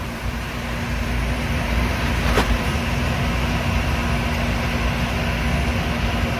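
Steady low background rumble with a steady hum, and a single sharp click about two seconds in.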